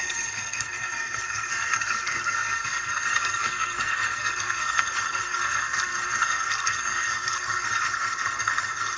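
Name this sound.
kinetic sculpture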